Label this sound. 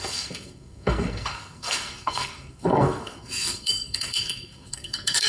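dishes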